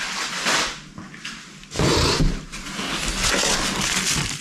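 Packages being handled in a cardboard box: scattered rustles and knocks, the loudest a dull thump about two seconds in.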